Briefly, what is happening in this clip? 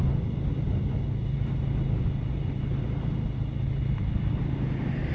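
Steady low rumble of a vehicle driving along a paved road, engine and tyre noise together.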